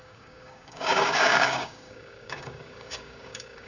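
Metal camp gear scraping across a workbench for under a second, followed by a few light clicks and taps.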